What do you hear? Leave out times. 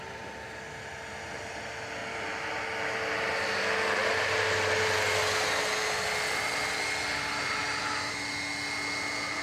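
Roban HH-60 Jayhawk 600-size electric RC helicopter in flight: the steady whine of its custom Scorpion electric motor and drive over the rush of the rotor blades.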